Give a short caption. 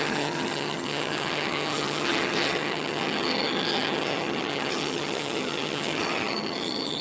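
New York City subway N train pulling into the station.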